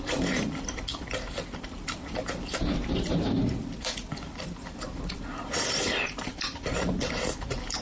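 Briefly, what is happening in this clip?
Close-miked eating of spicy braised fish: wet slurping and chewing noises come in irregular bursts, with small clicks between them.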